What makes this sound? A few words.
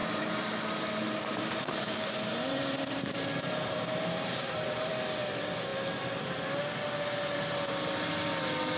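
RC motor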